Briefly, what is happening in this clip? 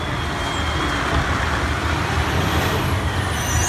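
Scorpion automated side-loader garbage truck pulling up to the curb, with high-pitched brake squeals and sharp air-brake hisses. The diesel engine revs up and back down to drive the hydraulic arm, which grabs and lifts a wheeled cart.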